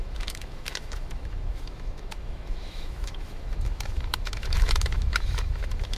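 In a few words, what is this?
camp gear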